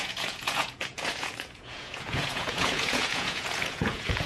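Packaging crinkling and rustling, with scattered small clicks and knocks, as lash boxes are taken out of a shipping box; the rustling gets denser about halfway through.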